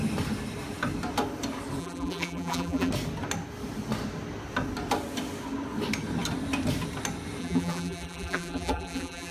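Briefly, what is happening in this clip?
Paper baking cup forming machine running, its mechanism clattering with quick, repeated metallic knocks over a steady hiss.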